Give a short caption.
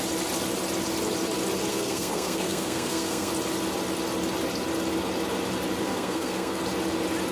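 Chicken frying in a pot of hot oil: a steady sizzle and bubbling with small scattered crackles. A steady hum runs underneath.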